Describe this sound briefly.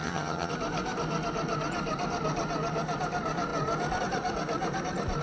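Electric motor and gear train of a 1/10-scale RC crawler whining steadily, the pitch wavering up and down.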